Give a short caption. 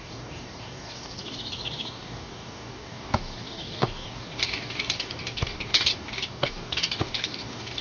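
A handful of sharp clicks and rattles at a metal gate.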